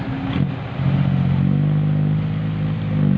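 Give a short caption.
Diesel engines of a Kobelco SK200 hydraulic excavator and a loaded dump truck running steadily while soil is loaded.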